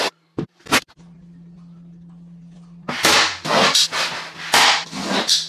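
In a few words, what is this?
flooring plank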